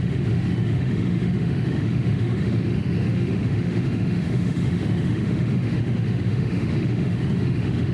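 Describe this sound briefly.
Steady cabin noise inside a Boeing 787-8 airliner in descent: an even rumble of engines and airflow.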